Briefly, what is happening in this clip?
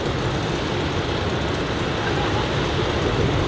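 Steady, even roar of typhoon-swell surf breaking along the beach, with wind on the microphone.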